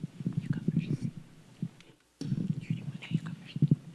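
Handling noise from a handheld microphone as it is carried: irregular low rumbles and soft knocks, with a brief lull about two seconds in.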